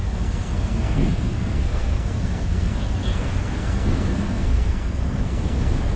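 Volvo B9R multi-axle coach running on the road, heard from the driver's cabin: a steady low rumble of engine and tyre noise. Faint short high beeps come about three seconds in.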